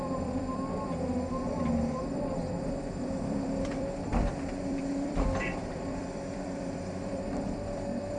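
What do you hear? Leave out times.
Cat 385C excavator's diesel engine and hydraulic pumps running under load, heard from inside the cab, a steady whine that dips and rises in pitch as the machine digs and swings.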